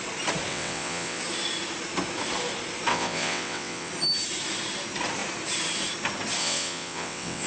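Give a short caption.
Automated side-loading garbage truck working a pickup.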